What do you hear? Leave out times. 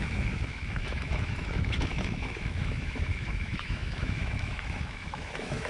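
Mountain bike riding along a dirt forest singletrack: knobby tyres rolling over packed earth, roots and stones, with frequent rattles and knocks from the bike over a low rumble.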